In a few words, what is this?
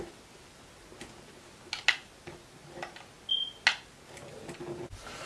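plastic toy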